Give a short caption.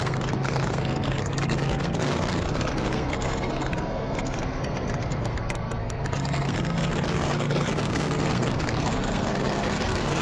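Car engine and road noise inside the cabin while the car is driven at speed, loud and distorted by an over-sensitive microphone.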